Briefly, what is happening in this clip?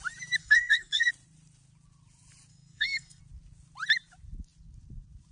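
Animal squealing in high, pitched cries: one rising squeal runs straight into a quick string of four short squeaks.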